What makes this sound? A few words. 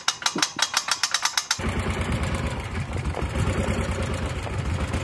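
chain hoist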